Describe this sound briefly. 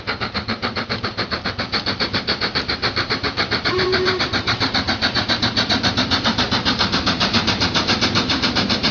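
LMS Black 5 No 45212 steam locomotive approaching under steam, its two-cylinder exhaust beating in a rapid, even chuff that grows steadily louder.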